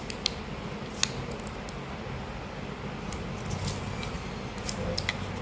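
Packaging being handled and unwrapped by hand: scattered small clicks and crinkles of plastic and cardboard over a steady low background hum.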